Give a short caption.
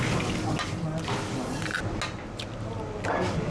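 Raw eggs being cracked against the rim of a large stainless steel pot, with about six sharp shell cracks at uneven intervals and the wet sound of egg dropping into the pool of raw egg already in the pot.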